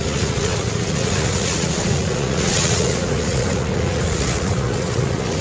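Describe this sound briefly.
Boat motor running steadily under way, with water rushing and splashing off the bow and wind on the microphone.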